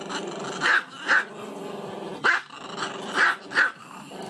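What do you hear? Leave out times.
Small dog with its muzzle raised, making long drawn-out growling calls broken by more than a dozen sharp, short barks.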